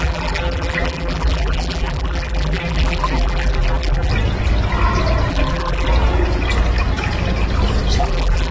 where
you are not supposed
to go
but unter
the most beautiful play of
water and light
a bridge
between
pleasure and pleasure
even the dogs
won't notice you
Nordrhein-Westfalen, Deutschland